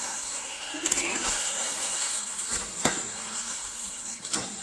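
Sheep and goats leaping off a bank into water one after another, each hitting the water with a splash, the loudest about three seconds in. A few faint bleats come in between.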